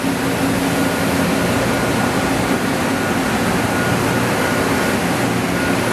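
Steady machine-shop hum from running machinery, with a low drone under an even rush of noise.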